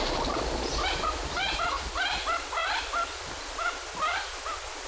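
A sudden burst of noise, then a series of short, repeated animal calls, about two a second, some in quick pairs, thinning out near the end.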